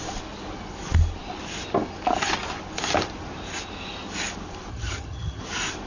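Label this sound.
grooming brush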